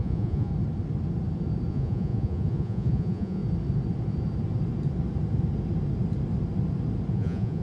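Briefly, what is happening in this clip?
Steady low rumble of engine and airflow noise inside a Boeing 777-200's cabin during the descent to land, with a faint thin high tone above it.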